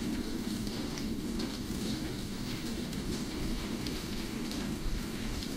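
Steady outdoor background noise, a low even rushing with faint hiss above it and no distinct events.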